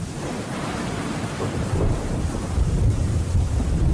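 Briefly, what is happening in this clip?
Steady rain with rolls of thunder.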